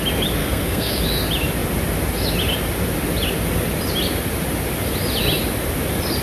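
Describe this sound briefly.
Steady rain falling through a leafy forest.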